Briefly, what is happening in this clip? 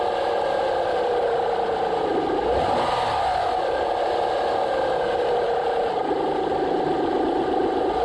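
2009 Honda Pilot 3.5-litre V6 running with its timing belt exposed, just after its hydraulic timing belt tensioner was replaced. It gives a steady whir whose pitch sags and climbs back several times.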